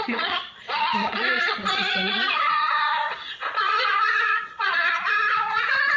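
Small dog howling in a run of long, wavering high cries with short breaks between them.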